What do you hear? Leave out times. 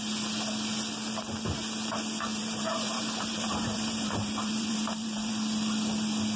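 Chopped bacon sizzling in a nonstick frying pan.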